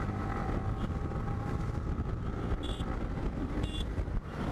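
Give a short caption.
Motorcycle engine running on the move, its pitch rising and falling as the rider works the throttle and changes gear, under heavy wind rush on the microphone.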